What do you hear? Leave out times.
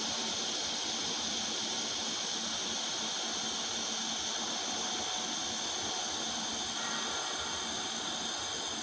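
TIG welding arc burning on a carbon steel boiler-panel pipe joint: a steady high hiss.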